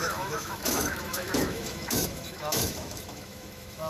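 Indistinct voices of people talking, with several short, sharp noises in the first three seconds, after which it grows quieter.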